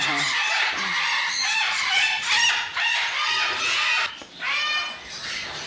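Large parrots screeching and squawking, loud harsh calls one after another with a short lull about four and a half seconds in.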